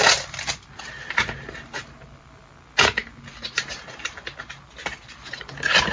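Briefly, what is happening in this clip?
Product packaging being handled and opened.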